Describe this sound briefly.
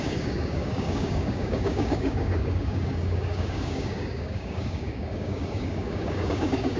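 Double-stack intermodal freight cars rolling past at close range: a loud, steady rumble of steel wheels on rail with repeated clatter from the wheels and joints.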